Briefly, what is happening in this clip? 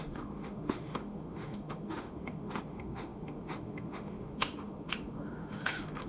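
A person chewing a crisp, lightly sweet biscuit with the mouth mostly closed: faint scattered crunches with a few sharper cracks.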